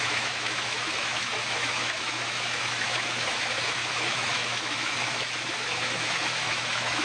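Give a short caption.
Small waterfall cascading over rocks: a steady, continuous rush and splash of falling water.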